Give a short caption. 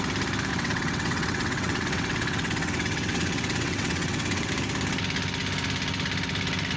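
Engine powering a small water-well drilling rig and its mud pump, running steadily.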